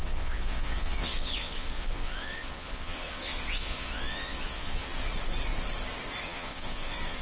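Small birds calling over a low, fluctuating rumble of wind on the microphone: several short rising chirps and high twittering notes, a single sharp click about a second in, and a brief high buzzy trill near the end.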